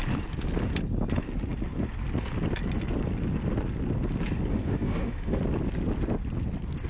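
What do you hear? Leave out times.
Wind rushing over the camera's microphone as a mountain bike descends a dirt trail, with tyres rolling on dirt and frequent short rattles and knocks from the bike's chain and suspension over bumps.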